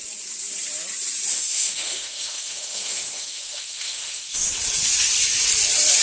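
Water spraying with a steady hiss, as when washing down a tractor. About two-thirds of the way through it abruptly becomes louder and fuller.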